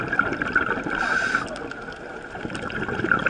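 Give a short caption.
A scuba diver breathing through a regulator underwater.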